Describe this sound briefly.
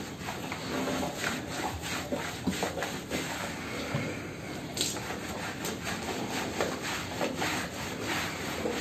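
Hands scrubbing shampoo lather into a wet boxer dog's short coat: a continuous run of soft, wet rubbing strokes.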